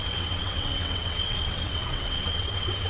SBG, Font de la Teula - tractor arando
Ambiente en el sendero, a su paso por la fuente de la Teula. Insectos, algunas aves y un sonido peculiar, los chirridos de un tractor que se encuentra arando en un campo cercano.